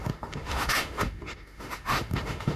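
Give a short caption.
Soft, irregular rustles and scuffs of a person moving about and shifting position.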